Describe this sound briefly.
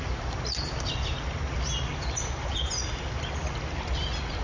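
Outdoor ambience: scattered faint bird chirps over a steady low rumble, with a couple of sharp clicks early on.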